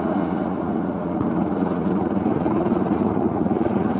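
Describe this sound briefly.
Airbus EC120B single-turbine helicopter flying display manoeuvres overhead, its turbine and rotors running steadily.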